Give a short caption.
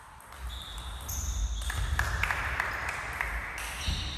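Table tennis rallies: the ball clicking back and forth off the rubber-faced bats and the table in quick runs of sharp taps.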